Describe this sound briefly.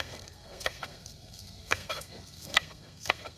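A knife chopping green onions on a wooden board, a steady run of sharp knocks.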